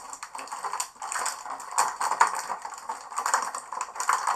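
Clear plastic packaging bag crinkling and crackling as an action figure is pulled out of it, a busy run of small crackles with a sharper one near the end.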